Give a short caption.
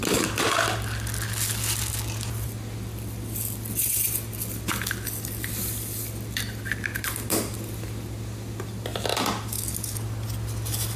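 Scattered clicks, crackles and short rattles as small plastic toy containers are handled and opened and foam beads and sequins are poured out onto slime, over a steady low hum.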